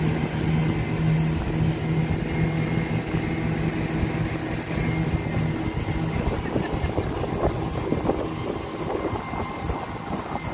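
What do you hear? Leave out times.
Speedboat engine running steadily at speed, with water and wind noise rushing past the open boat.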